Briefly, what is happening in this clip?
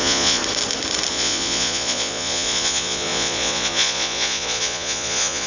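Gas-shielded wire-feed (MIG/MAG) arc welding: the arc gives a steady crackling sizzle.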